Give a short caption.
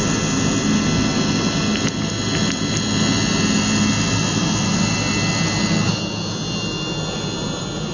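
Ultrasonic cleaning bath running with a small water-circulation pump: a steady hiss carrying several high, thin whining tones over a low hum.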